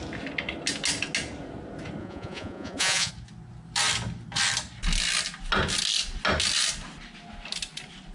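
Hand ratchet clicking: a few light clicks, then from about the middle a run of short ratcheting strokes, about two a second, as it turns the nut on the truck's front spindle at the hub.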